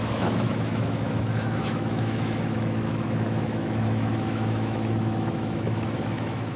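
A sailing yacht's inboard diesel engine running steadily, under wind and water noise.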